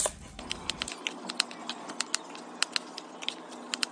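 Chef's knife chopping shallots on a plastic cutting board: quick, sharp taps of the blade striking the board, about four or five a second.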